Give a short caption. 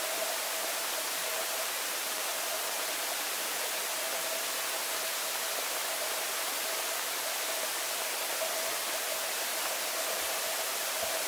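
Steady hiss of swimming-pool water heard through a camera's underwater housing.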